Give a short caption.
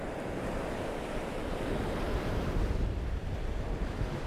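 Surf breaking and washing against the stone blocks of a rock jetty, a steady rush of water, with wind buffeting the microphone in a low rumble.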